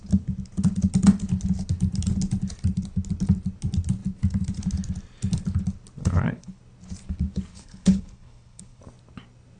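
Typing on a computer keyboard: a fast, dense run of keystrokes for about six seconds, thinning to a few scattered key presses near the end.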